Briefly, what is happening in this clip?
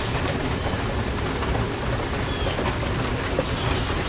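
Steady rain falling, with a few sharp drop hits.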